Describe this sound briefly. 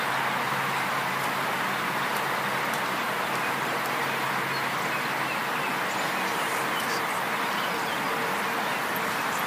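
Steady outdoor background noise, an even hiss with a faint low hum and a few faint high ticks, without any distinct event.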